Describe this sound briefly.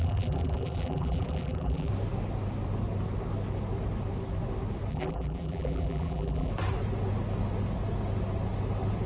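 Steady low hum of a restaurant kitchen, with a few short sharp taps as pizza dough is worked into balls by hand.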